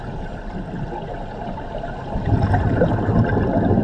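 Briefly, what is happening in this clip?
Muffled underwater noise during a scuba dive.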